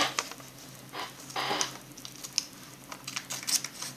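Small scissors snipping a paper cutout, faint, with light clicks of the blades and the paper handled, and a short crinkle of paper about one and a half seconds in.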